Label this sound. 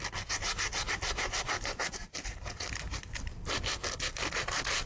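rubbing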